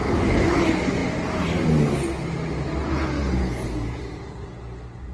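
Class 168 diesel multiple unit passing through the station without stopping: its diesel engines and wheels on the rails rise to a peak as it draws level, then fall in pitch and fade as it runs away.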